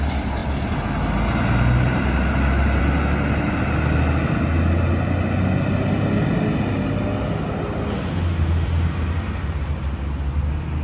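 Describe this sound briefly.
Fire engine's diesel engine running as it drives past close by and pulls away, heavy and steady, amid road traffic.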